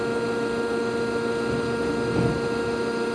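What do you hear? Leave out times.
Air Systems TA-3 Twin Air breathing air compressor's 120-volt electric motor and pump running with a steady, even-pitched hum.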